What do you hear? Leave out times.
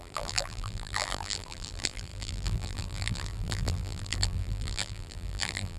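A hooked fish thrashing and splashing at the water's surface beside a kayak as it is lifted out on the line: a string of irregular splashes over a low steady rumble.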